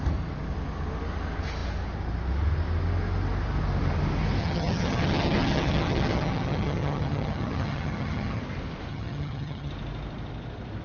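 Heard from inside the cabin, a 2015 MAN Lion's City G articulated bus stands with its engine idling. Short hisses of released compressed air come just after the start and again about one and a half seconds in. A broader hiss follows, with the engine hum growing louder around the middle before easing off.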